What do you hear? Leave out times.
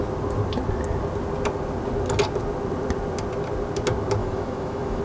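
A few faint, sharp clicks of a small Allen key working a grub screw in a 3D printer's hot-end block, over near-silent room tone.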